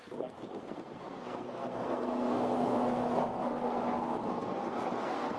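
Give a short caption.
Motorboat running past on a lake.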